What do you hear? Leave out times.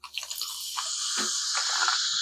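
Carbonated Narangd Cider soda fizzing in a glass.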